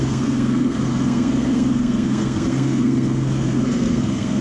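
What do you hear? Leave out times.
Mercury OptiMax Pro two-stroke outboard running at speed, with water rushing past the hull and wind noise.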